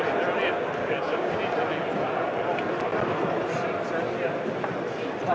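Steady murmur of many indistinct voices from the arena crowd, with no single voice standing out.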